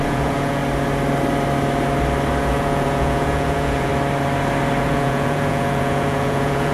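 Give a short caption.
Steady industrial machinery drone holding several fixed tones, under the deep rumble of a large diesel forklift's engine, which swells and eases off several times as it works.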